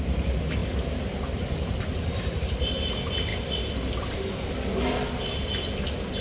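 Steady outdoor background noise with a few faint, short high-pitched chirps and light clicks.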